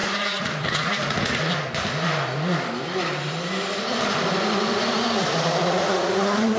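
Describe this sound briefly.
Škoda Fabia rally car's turbocharged four-cylinder engine driven hard on a gravel stage, its revs climbing and dropping through gear changes, with gravel and tyre noise underneath.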